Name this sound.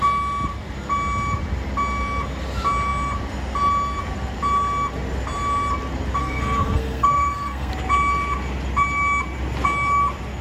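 backup alarm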